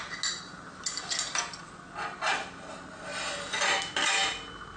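Metal parts of a bicycle headset clinking and rattling as it is taken apart and the fork is pulled down out of the head tube. Light clinks come first, then louder metallic rattling about four seconds in.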